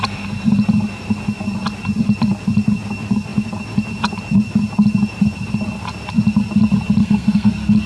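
Baby macaque suckling at its mother's nipple: soft, wet, low sucking and swallowing sounds in irregular bunches of quick pulses, over a faint steady high whine.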